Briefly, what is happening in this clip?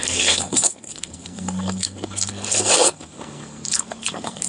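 Close-up mouth sounds of eating whole shell-on prawns.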